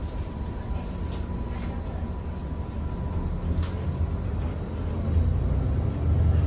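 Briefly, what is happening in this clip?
Inside an MAN A22 diesel city bus under way.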